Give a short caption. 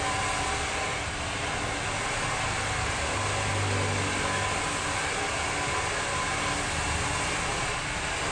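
Handheld hair dryer running steadily, blowing hot air through short hair as it is blow-dried.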